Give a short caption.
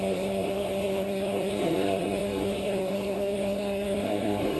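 Small motorbike engine running at a steady, even pitch under way.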